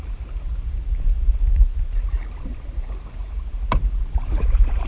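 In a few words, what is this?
canoe paddle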